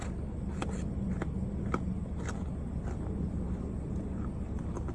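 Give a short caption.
A deer chewing carrots.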